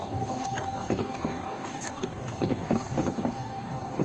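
Eating by hand: fingers gathering rice grains on a plate, heard as a run of short soft clicks and mouth sounds, busiest from about a second in, over a faint steady hum.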